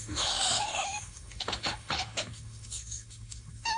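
Kitten meowing: a raspy, drawn-out cry in the first second, then a few sharp taps, and short high chirps near the end, over a steady low hum.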